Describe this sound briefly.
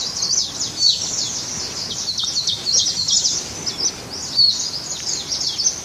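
Small birds chirping in a busy, continuous chorus of short, high notes, many of them quick downward slides.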